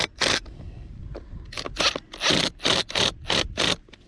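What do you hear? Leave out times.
Ryobi cordless drill tightening the screws of a saddle clamp onto poly pipe, run in about a dozen short bursts of the trigger.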